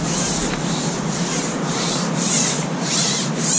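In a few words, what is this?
scraping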